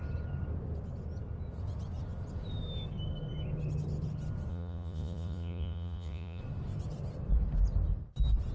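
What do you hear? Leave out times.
Black-capped chickadees calling: scattered short high chirps and quick falling notes over a low background rumble.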